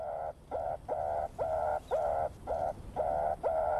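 Meerkats giving alarm calls at a ground predator closing in: a fast, regular run of short calls, about two to three a second, each sweeping up in pitch at the start and then holding steady.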